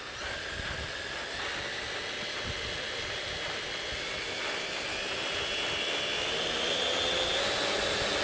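Brushless electric motor and geared drivetrain of a 1/10-scale RC car on a 3S battery, spinning its wheels on a dyno. It makes a high whine over a hiss that climbs slowly and steadily in pitch and grows louder as it speeds up.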